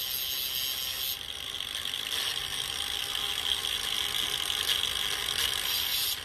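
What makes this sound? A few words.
angle grinder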